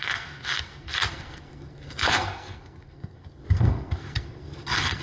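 Chef's knife cutting around the core of a head of green cabbage: a handful of crisp crunches as the leaves split, the loudest about two seconds in, and a dull knock on the wooden cutting board near four seconds.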